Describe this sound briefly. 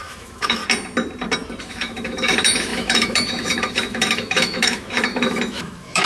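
Hand ratchet clicking in quick repeated strokes as nuts are run down on carriage bolts.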